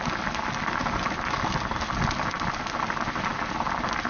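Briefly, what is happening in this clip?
Cooking over a wood fire.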